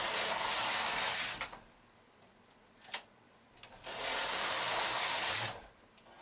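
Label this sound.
knitting machine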